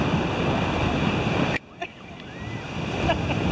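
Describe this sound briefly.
Ocean surf breaking and washing in the shallows, with wind buffeting the microphone.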